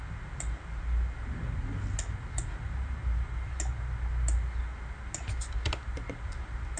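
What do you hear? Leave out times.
Scattered light clicks from computer input during on-screen editing, about a dozen at irregular intervals. A steady low hum runs underneath.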